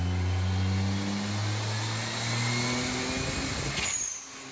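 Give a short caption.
Turbocharged Perodua Viva 1.0-litre three-cylinder engine revving under full load on a chassis dyno, climbing steadily in pitch.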